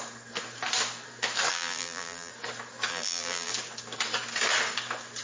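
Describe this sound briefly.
Kitchen objects being handled and set down: a run of sharp knocks and clatters.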